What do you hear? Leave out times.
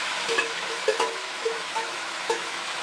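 Minced meat and tomatoes sizzling steadily in hot oil in a wok.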